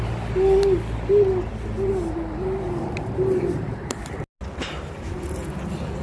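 A child blowing a run of short, soft, owl-like hoots through a hand held to the mouth, about six notes at one low pitch that stop after nearly four seconds.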